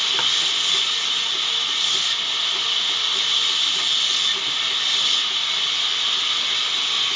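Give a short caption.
A sawmill band saw runs steadily with a high-pitched whine while it cuts banyan wood planks. A harsher hiss comes and goes again and again as the blade bites through the wood.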